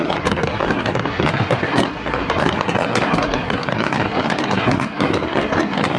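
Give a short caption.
Aerial fireworks display: many shells bursting at once in a dense, unbroken barrage of bangs and crackling.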